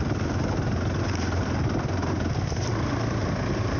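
Dual-sport motorcycle engine running steadily while riding, over a steady rush of wind noise.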